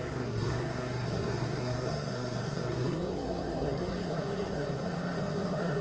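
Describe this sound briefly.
A few sharp metal knocks and clanks.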